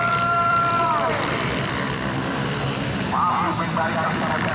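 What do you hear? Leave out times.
Several motocross dirt bikes racing, their engines revving with pitch rising and falling again and again as the riders open and close the throttle.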